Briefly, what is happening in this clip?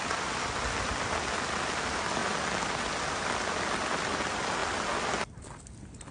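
Heavy rain pouring down, a steady dense hiss of drops splashing on waterlogged ground.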